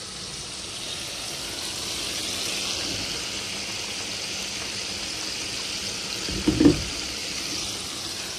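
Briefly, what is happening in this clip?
Chicken pieces frying in bubbling oil in a pan: a steady sizzling hiss that grows slowly louder.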